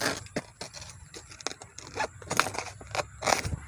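Small knife cutting banana leaves from the plant: a run of irregular short scraping cuts as the blade slices through the leaf.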